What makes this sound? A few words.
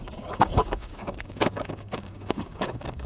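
cordless drill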